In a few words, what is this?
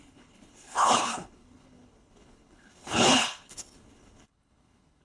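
sneeze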